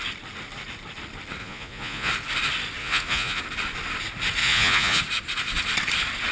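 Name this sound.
grass rustling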